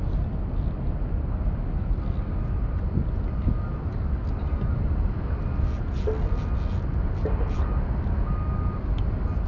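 Steady low rumble of wind buffeting the microphone on open water, with scattered faint ticks.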